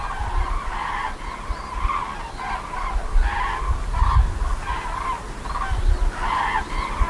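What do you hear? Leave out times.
A flock of common cranes calling in flight: many overlapping, repeated trumpeting calls, the contact calls of a migrating flock. A low rumble comes and goes underneath.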